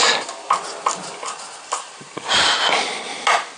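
A few faint clicks and soft rustles from a hand handling a screwdriver, ending in one sharp click shortly before the end.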